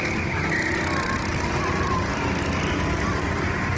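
Go-kart engines running on the circuit at a distance, a thin buzzing whine that drifts up and down in pitch as the karts lap, over a steady background hiss.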